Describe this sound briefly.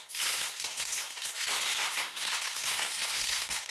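A plastic piping bag and a plastic glove crinkling and crackling as a spoon loads the bag with soft cheese filling, with a few sharp clicks.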